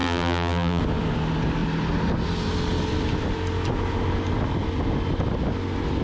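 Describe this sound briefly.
Motolux MTX 125 motorcycle engine running under way, its pitch rising and falling a little with the throttle, under steady wind noise on the microphone and the hiss of tyres on a wet road.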